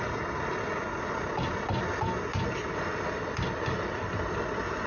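An egg knocked against the rim of a speckled stone-coated frying pan to crack it: four sharp taps in quick succession about one and a half seconds in, each with a short metallic ring, then two softer taps a second later, over a steady background hiss.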